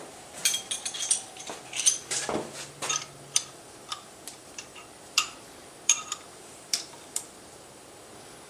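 Steel combination wrench clinking on the jam nuts of a cylinder stud as the stud is tightened into the engine crankcase: a run of irregular sharp metal clicks, thick at first and then spaced out, stopping about seven and a half seconds in.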